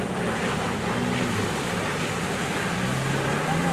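Off-road 4x4 engines revving as they drive through deep mud, the engine pitch rising and falling several times over a steady rushing noise.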